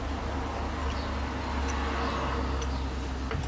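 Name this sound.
soldering iron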